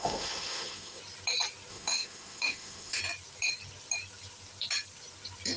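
Marinated minced mutton dropping into hot oil and onions in an aluminium pressure cooker with a soft sizzle. A metal spoon then scrapes and taps the glass bowl about twice a second, and there are a few louder clanks of the spoon against the pot near the end.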